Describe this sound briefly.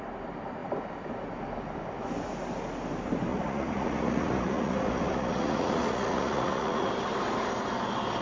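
Class 170 Turbostar diesel multiple unit arriving.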